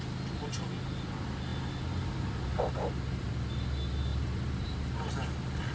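Steady low hum of a car's engine idling, heard from inside the cabin. A brief faint murmur of voices comes about halfway through.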